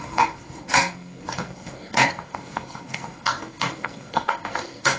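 Screwdriver tightening a small screw into the plastic housing of a household sewing machine motor: a series of short, sharp clicks, about two a second, irregularly spaced.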